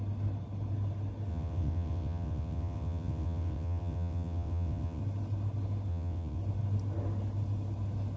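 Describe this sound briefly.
A steady low hum throughout, with faint sizzling and a few light crackles from breaded tempeh sticks frying in shallow oil in a pan.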